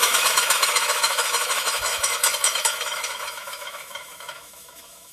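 Glass Hero's engine (aeolipile) spinning over a Bunsen burner flame, its bent arms jetting steam and spitting boiling water: a loud hiss with a fast, even spluttering rattle. It starts suddenly and fades away over the last couple of seconds.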